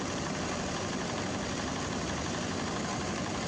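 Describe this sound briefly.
Diesel engine of a Komatsu PC200 hydraulic excavator running steadily while it digs and loads a dump truck, mixed with street traffic noise.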